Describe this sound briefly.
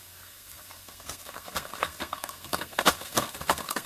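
A cat clawing at a worn, shredded corrugated-cardboard scratching pad.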